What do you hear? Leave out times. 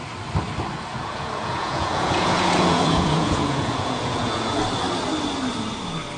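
Low-floor tram rolling in along wet rails to a stop.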